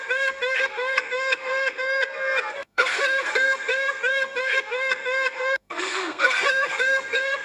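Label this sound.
laughter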